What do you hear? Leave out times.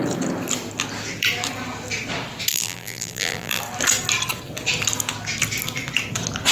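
A person chewing and biting into soft, seedy dragon fruit close to the microphone: wet mouth clicks and smacks scattered irregularly throughout.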